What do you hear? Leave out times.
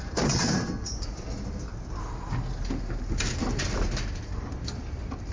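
Scrap metal being unloaded by hand off a wooden trailer deck: pieces scraping across the boards and clanking as they are thrown onto the ground.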